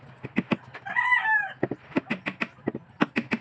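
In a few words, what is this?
chicken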